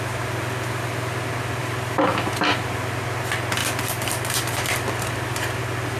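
Tarot cards being shuffled and handled: two sharp slaps of the deck a little over one and a half seconds in, then a quick run of light card flicks and clicks.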